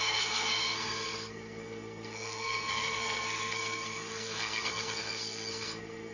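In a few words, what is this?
wood lathe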